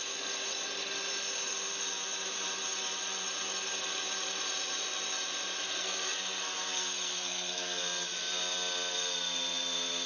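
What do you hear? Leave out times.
Porter-Cable circular saw with a diamond blade cutting through a granite countertop slab, wet, with water running onto the blade: a steady, loud, high whine.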